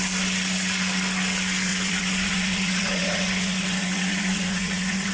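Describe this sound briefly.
Fish frying in hot oil in a pan, a steady sizzle, with a steady low hum underneath.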